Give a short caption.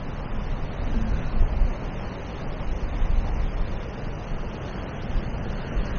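Wind blowing across the microphone: a low rush that rises and falls in gusts.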